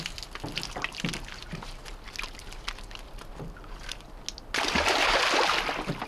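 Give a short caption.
Water sloshing and splashing as live trout are scooped by dip net out of a stocking truck's tank and dumped into a pond.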